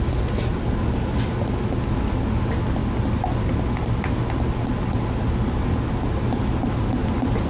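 10W-40 motor oil glugging out of a tipped plastic quart bottle into a funnel: a run of soft, irregular ticks and pops that come faster near the end.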